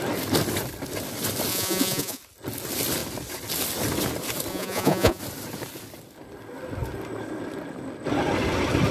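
Radio-controlled crawler truck driving over dry leaves and gravel: the whir of its electric motor and gears mixed with crackling and crunching under the tyres. The sound drops out briefly about two and a half seconds in and is quieter for a while near the end.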